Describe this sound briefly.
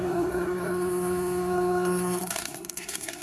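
A hydraulic press's pump runs with a steady hum as the ram comes down.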